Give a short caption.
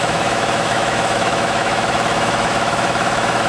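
A shop machine switches on abruptly and keeps running steadily, a motor's even drone with a steady tone over a rushing noise.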